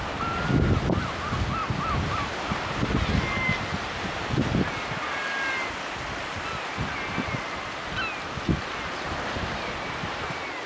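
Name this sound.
seabird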